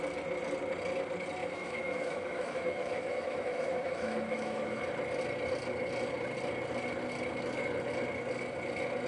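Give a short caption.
LeBlond engine lathe running under power while cutting a thread, with a steady gear whine.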